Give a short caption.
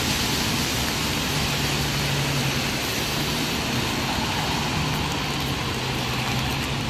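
Road traffic on a rain-soaked road.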